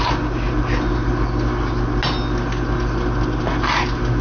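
A kitchen knife cutting fish on a cutting board: a few light knocks and scrapes as mahi-mahi is trimmed of its bloodline and bones, over a steady low hum.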